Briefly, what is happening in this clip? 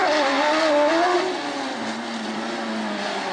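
Small hillclimb race cars' engines revving hard through corners, one car after another. The engine note climbs and falls over and over as the throttle is opened and lifted.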